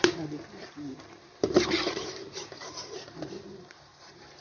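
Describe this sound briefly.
A metal slotted skimmer scraping and clinking against an iron karahi as fried eggplant pakoras are lifted out of hot oil, with a few sharp knocks, over the oil's sizzle. Brief indistinct voices are mixed in.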